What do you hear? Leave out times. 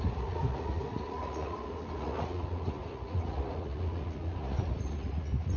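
Hiroden 3900-series articulated tram pulling in to a stop.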